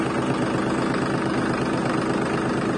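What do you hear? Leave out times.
Tractor engine running steadily with a rapid, even pulse.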